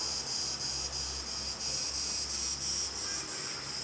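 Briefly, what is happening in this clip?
A steady, high-pitched buzz of cicadas chorusing.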